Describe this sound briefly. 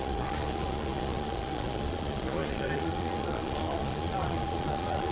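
Tram running on its rails, heard from on board: a steady rumble with a thin, steady whine held through most of the ride.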